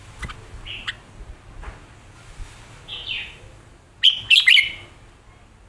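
Caged red-whiskered bulbul calling: a few short notes and a falling note, then a loud burst of three or four sharp chirps about four seconds in.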